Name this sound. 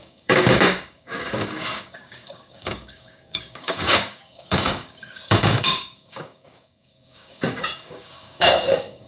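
dishes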